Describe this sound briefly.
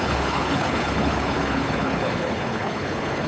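Street tram passing close by: a steady rumble of rolling traffic.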